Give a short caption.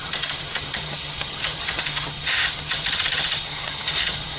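Scuffing, scraping and light clicks of a person crawling in the dark.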